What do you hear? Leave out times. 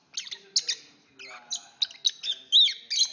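Peach-faced lovebirds chattering and singing.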